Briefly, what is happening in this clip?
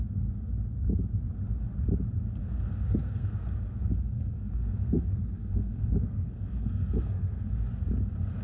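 Gusty hurricane squall wind buffeting the microphone: a steady deep rumble with frequent low thumps.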